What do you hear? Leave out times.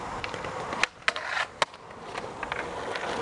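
Skateboard wheels rolling on concrete, broken by sharp clacks of the board hitting the ground as tricks are popped and landed.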